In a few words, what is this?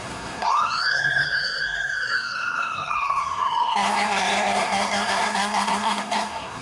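fire truck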